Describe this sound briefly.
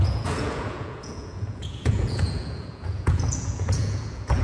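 A basketball bouncing on a sports-hall floor in irregular thuds that echo in the large hall, with short high squeaks of trainers on the court.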